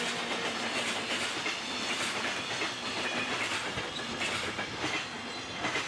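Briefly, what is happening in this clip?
Freight train hauled by a JR EF64 electric locomotive rolling past close by, its empty container flatcars clattering, the wheels clicking over rail joints.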